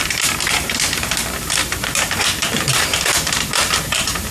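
Irregular light clicks and taps of hard plastic as a toy robot's parts are handled and fitted together by hand, a few clicks a second.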